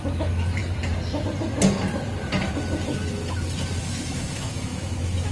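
Chickens clucking as they peck rice off the ground, with scattered short pecking clicks and a sharper call or peck about two seconds in. A steady low hum runs underneath.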